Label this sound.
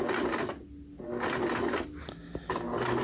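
sewing machine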